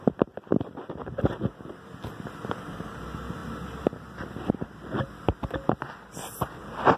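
Handling noise from a handheld camera being carried around: scattered sharp knocks, clicks and rustles, with a faint low hum in the middle.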